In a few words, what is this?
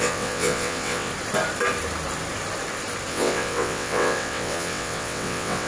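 stirring pot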